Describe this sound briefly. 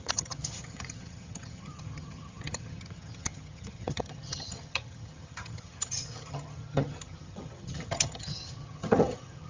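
Scattered light knocks, clicks and handling noises of wood and tools being moved about, over a faint steady low hum.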